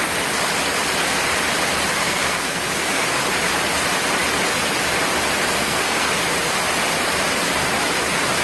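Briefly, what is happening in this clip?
Water rushing steadily into a flood test tank, flooding the floor around sandbags stacked against a door.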